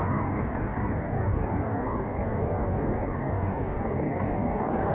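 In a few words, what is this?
road traffic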